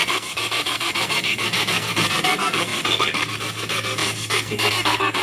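Spirit-box radio sweeping rapidly through FM stations and played through a small external speaker: a steady, fast chopping of static and clipped radio fragments, many cuts a second, with a low hum joining a little past halfway. The investigators take one fragment for a spirit voice saying 'my life was too bad'.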